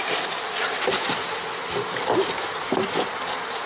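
Honey bees buzzing steadily from an opened package of bees, with three sharp knocks in the middle as the wooden package and its tin feeder can are handled; the first knock is the loudest.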